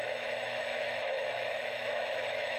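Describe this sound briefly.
Steady whirring hiss with a low electrical hum from an O-gauge model steam locomotive standing with its smoke unit running.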